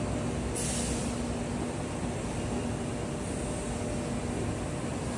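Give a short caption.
Industrial bread production line machinery running steadily: conveyors and dough-handling machines make a loud, continuous noise with a steady hum.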